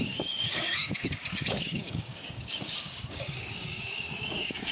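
Electric motors of a radio-controlled Clod Buster monster truck whining as it drives across a grass course, the whine wavering up and down with the throttle.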